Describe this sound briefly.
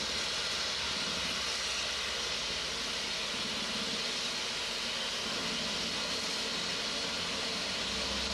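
BR Standard Class 9F steam locomotive 92203 hissing steadily with escaping steam.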